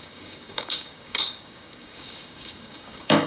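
Two quick squirts from a lotion pump bottle, sharp clicks about half a second apart. About three seconds in, a knock as the bottle is set down on the table.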